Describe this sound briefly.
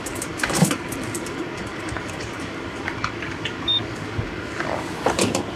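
Car engine running with a steady low hum.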